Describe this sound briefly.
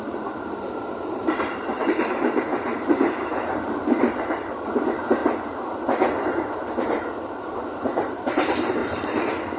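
JR 205 series electric commuter train running along the track, with steady running noise and irregular short clacks as the wheels pass over rail joints.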